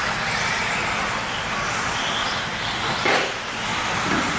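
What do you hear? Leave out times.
A field of 1/10-scale 2WD electric buggies with 17.5-turn brushless motors racing on an indoor dirt track: a steady mix of motor whine and tyre noise that rises and falls with throttle.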